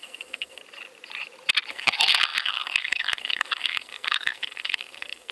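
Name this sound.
underwater noise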